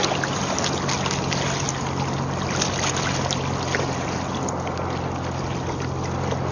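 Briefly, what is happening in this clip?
Stand-up paddle strokes splashing now and then over water lapping against a paddleboard, with a steady low hum underneath for most of the time.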